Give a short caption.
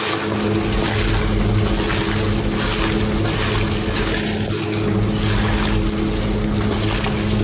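A hand in a plastic glove mixing raw chicken wings, mushrooms and seasoning in a stainless steel bowl.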